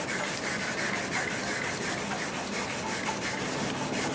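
Sheet sandpaper rubbed by hand over the painted steel top of a metal cabinet, in quick, even back-and-forth strokes, taking the yellow paint and rust down to bare metal.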